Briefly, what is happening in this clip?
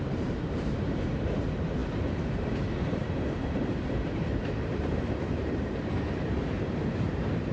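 A mixed freight train of boxcars and covered hoppers rolling past at close range: a loud, steady rumble and rattle of steel wheels on rail.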